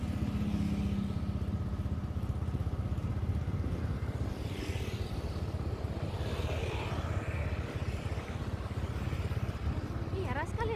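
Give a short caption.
Small motorcycle engine running steadily while riding, with wind rumbling on the microphone.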